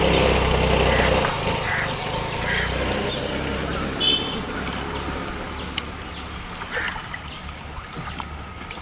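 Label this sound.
bird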